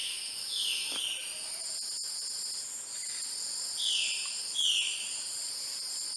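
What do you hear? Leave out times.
Tropical forest insect chorus.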